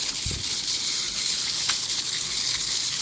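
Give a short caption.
Battery-powered GeoTrax toy car's small motor whirring steadily as the car runs along the track.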